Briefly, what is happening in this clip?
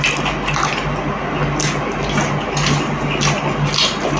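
Close-miked eating of panta bhat, rice soaked in water, by hand: wet squishing and dripping as fingers scoop the rice from its water, with chewing and lip smacks in many short clicks. A steady low hum runs underneath.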